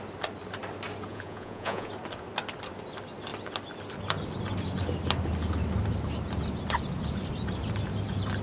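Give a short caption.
Chickens pecking feed from a PVC trough: scattered, irregular sharp taps of beaks.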